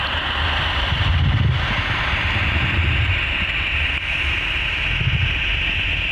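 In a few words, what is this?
scuba bubbles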